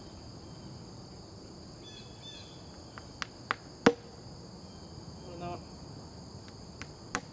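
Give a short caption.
A hammer tapping wooden mushroom spawn plugs into drilled holes in a hardwood log.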